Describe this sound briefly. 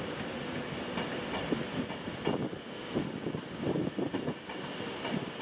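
Class 390 Pendolino electric train moving slowly through the station, a steady rolling hum with clickety-clack from the wheels.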